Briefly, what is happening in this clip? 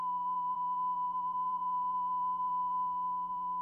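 A censor bleep: one steady, unbroken beep tone held long, covering the speaker's words.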